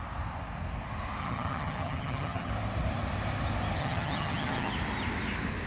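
Road traffic going by: a steady rush of tyre noise over a low rumble, swelling a little after the middle, with a few faint high chirps about four to five seconds in.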